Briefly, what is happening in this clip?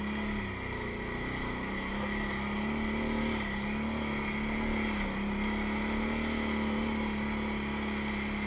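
Can-Am ATV engine running under throttle on a rocky trail, its pitch rising and falling with the throttle.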